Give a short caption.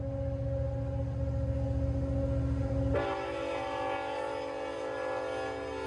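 Norfolk Southern SD70ACe diesel locomotive approaching a grade crossing: the deep rumble of its engine grows as it nears.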